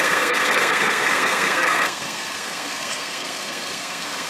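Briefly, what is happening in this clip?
A coal forge's air blower running loud and steady, forcing air up through the firepot, together with the hiss of a handheld gas torch lighting lump charcoal.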